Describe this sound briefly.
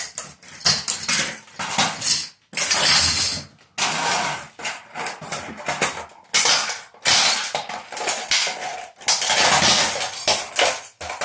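Plastic toy engine being crushed under wedge sandals on a tile floor: near-continuous cracking, crunching and snapping of plastic, with shards clattering against the tile, broken by a few short pauses.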